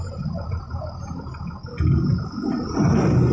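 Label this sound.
bus engine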